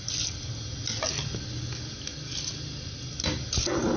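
Soaked rice tipped from a bowl into a pot of boiling water and stirred, with a few short knocks and scrapes of bowl and spoon against the pot, the clearest about a second in and near the end, over a faint steady low hum.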